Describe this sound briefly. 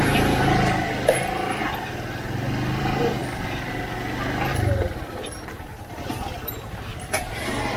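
Motorcycle engine running as the bike rides slowly.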